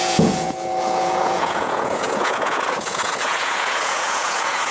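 Hart 2000 psi electric pressure washer running, its jet from a 2.5 orifice nozzle spraying into a plastic measuring bucket as a steady, even hiss. A click comes about half a second in, and a short steady hum runs under the first second and a half.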